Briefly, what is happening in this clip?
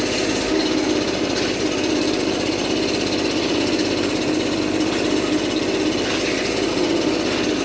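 Leaf blower running steadily at an even pitch and level.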